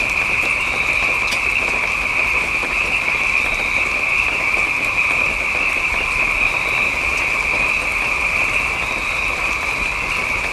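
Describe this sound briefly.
Steady chorus of night insects, a constant high-pitched shrill that holds unbroken, with a faint low rumble beneath.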